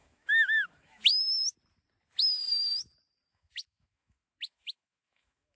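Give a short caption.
Shepherd's whistle commands to a young sheepdog working sheep: a string of sharp whistled notes, some swooping up or down, some held.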